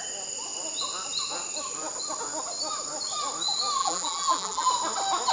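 Brown titi monkeys calling: a fast, overlapping run of short arched whooping notes that starts about a second in and builds, growing louder toward the end.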